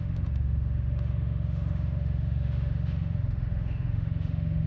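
A machine running steadily: a low, even drone with a thin constant hum above it and a few faint clicks.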